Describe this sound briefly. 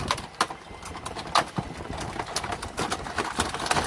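Rear-loader garbage truck's compactor crushing bulky items, with a dense run of cracks, snaps and creaks.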